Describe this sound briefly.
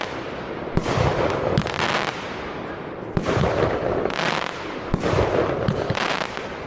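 Aerial fireworks shells bursting in quick succession.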